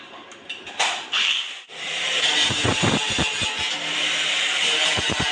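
Handheld angle grinder started about one and a half seconds in and running against a sheet-metal box, a loud steady grinding of disc on metal. Before it, a few clicks and knocks of the tool being handled.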